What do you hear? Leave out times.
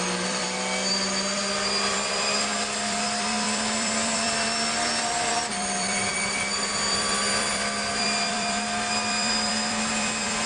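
Porsche 911 GT3 R racing car's naturally aspirated flat-six under full-throttle acceleration, heard from inside the cockpit.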